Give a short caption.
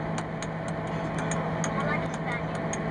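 Rally of mini table tennis.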